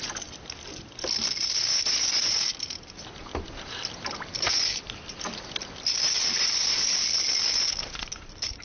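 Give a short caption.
Light metallic clinking and rattling of pliers, a lip grip and the lure's hooks while a small peacock bass is unhooked by hand.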